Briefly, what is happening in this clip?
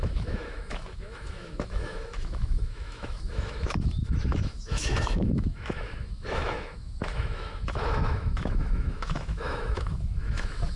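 Footsteps of a runner climbing a steep bare granite rock slope, a steady series of steps.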